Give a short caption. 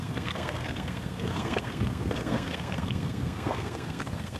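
Wind rumbling on the microphone aboard a moving boat, with water slapping and splashing against the hull in short irregular bursts.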